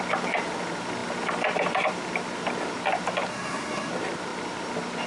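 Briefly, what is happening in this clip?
Commodore 64 keyboard keys being typed in short, irregular runs of clicks as the JiffyDOS disk-format command is entered.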